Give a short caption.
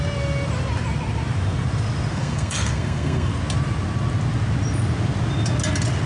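Steady low rumble of street traffic, with a few sharp clinks of metal tongs against a stainless steel bowl.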